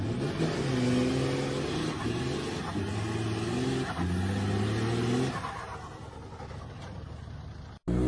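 Lifted 4x4 wagon's engine revving hard in repeated rising surges while it spins its wheels in loose dirt, tailing off after about five seconds. Near the end a sudden cut brings in a louder, steady engine note from another off-road vehicle.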